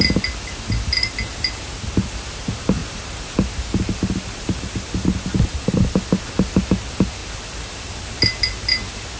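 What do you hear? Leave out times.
A cat eating from a ceramic bowl, with faint, irregular chewing and crunching clicks. Two short clusters of light, high tinkling come through as it eats.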